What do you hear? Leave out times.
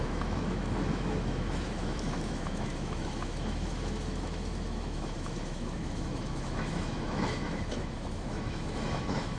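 A 1909 Niles electric steeplecab line car rolling along street track: a steady rumble of motors and wheels.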